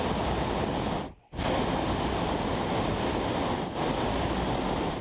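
Hot-air balloon's propane burner firing, a loud steady rush that cuts out for a moment about one and a half seconds in, then fires again until it is shut off sharply near the end.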